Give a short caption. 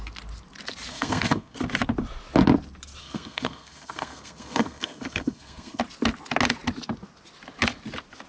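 Hand work on an ATV handlebar: scattered clicks, rustles and knocks as the old left heated grip is cut free and taken off.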